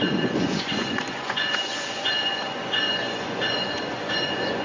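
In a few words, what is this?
bell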